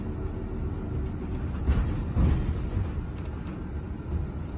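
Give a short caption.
Cabin ride noise inside a moving electric city bus: a steady low road rumble with a faint hum that comes and goes.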